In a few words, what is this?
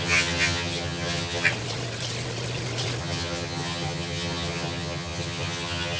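fish scaling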